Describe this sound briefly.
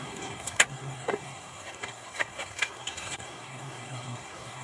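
Breaded cauliflower pieces deep-frying in hot oil in a stainless steel saucepan, a steady sizzle. Metal tongs clink now and then against the pot as the pieces are turned.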